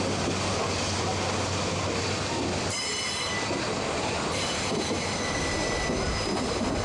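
Freight train of covered hopper wagons rolling past on a curve, a steady heavy rumble of wheels on rail. High-pitched wheel squeal comes in about three seconds in and again from about four and a half to six seconds, the wheels grinding against the rails on the bend.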